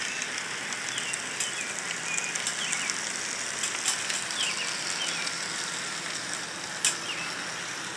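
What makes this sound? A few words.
bird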